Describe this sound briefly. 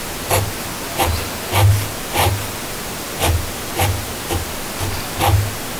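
Fine-tip ink pen scratching short strokes on drawing paper, faint.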